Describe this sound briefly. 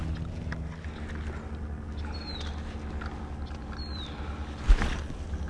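A low, uneven rumble of wind on the microphone.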